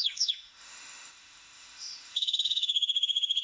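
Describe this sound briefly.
Songbird, canary-like, singing in long, fast, high-pitched trills and rolls with sliding notes.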